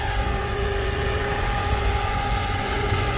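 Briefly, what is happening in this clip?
SAB Goblin Black Thunder 700 electric RC helicopter spooling up.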